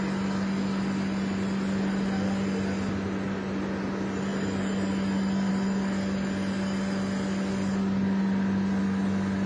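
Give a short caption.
Steady drone of workshop machinery running: a constant electric-motor hum under an even rushing whir.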